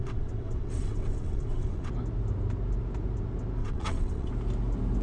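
A car idling with its air conditioning running: a steady low hum inside the cabin, with a few faint clicks.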